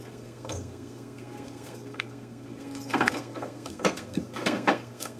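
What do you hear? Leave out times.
Two cats, a Ragdoll and a black-and-white cat, wrestling on a tiled floor: a run of bumps, knocks and scuffles of bodies and paws against the floor, curtain and furniture.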